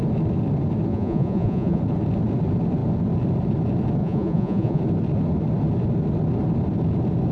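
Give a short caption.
Steady cabin noise of a jet airliner in flight: engine and airflow noise heard from inside the cabin. It is a loud, unchanging low rumble.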